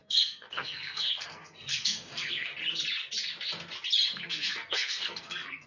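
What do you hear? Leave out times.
Aviary birds chirping and squawking in many quick, high calls.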